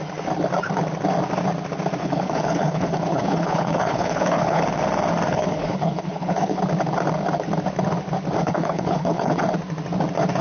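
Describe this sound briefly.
ATV engine running as it tows a homemade tandem-axle trailer over rough, muddy ground.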